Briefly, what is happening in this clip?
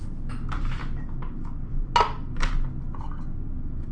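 Cardboard boxes and card packaging being handled by hand: irregular rustling with scattered knocks and taps.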